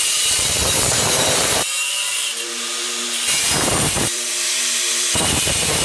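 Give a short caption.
Angle grinder with a cut-off disc spinning up with a sudden high whine.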